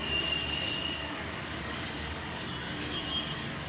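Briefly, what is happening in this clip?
Exhaled breath blown steadily through a straw, bubbling into a test tube of pink sodium hydroxide and phenolphthalein solution. The carbon dioxide in the breath is being bubbled through to neutralise the alkali.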